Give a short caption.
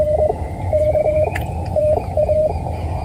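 Morse code (CW) from an amateur radio transceiver's speaker: a single steady-pitched beep keyed in dots and dashes over a band of receiver hiss.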